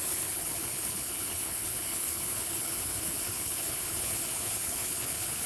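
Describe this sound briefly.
Steady high-pitched hiss, even and unbroken, with a faint low hum beneath it.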